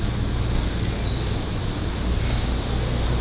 清水第一零售市場, Qingshui Dist., Taichung City - Walking in the indoor market
Walking in the indoor market